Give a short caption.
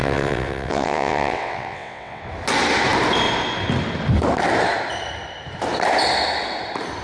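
Squash rally.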